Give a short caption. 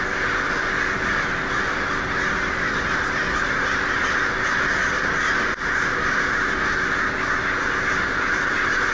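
A huge flock of crows cawing continuously overhead, so many birds at once that the calls blend into one dense, unbroken chorus.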